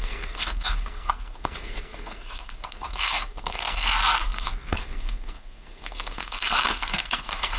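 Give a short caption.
Panini sticker packet torn open by hand, its wrapper crinkling and rustling in irregular bursts as the stickers are pulled out and handled.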